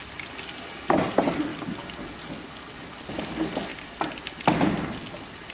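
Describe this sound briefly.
Pressure washer jet spraying a cattle lorry's steel loading ramp and gates.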